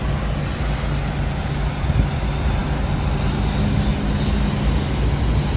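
Scania P-series truck's diesel engine idling, a steady low hum with no change in speed.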